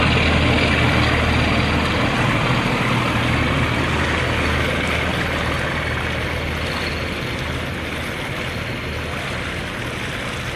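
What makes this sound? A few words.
boat engine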